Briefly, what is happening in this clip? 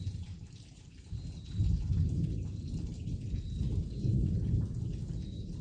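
Rolling thunder over rain.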